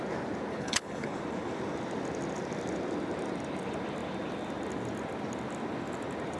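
Baitcasting reel being wound in after a cast: one sharp click about a second in, then faint fast ticking from about two seconds on. Under it runs a steady rush of wind on the microphone.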